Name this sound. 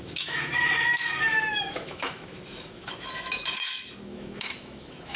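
rooster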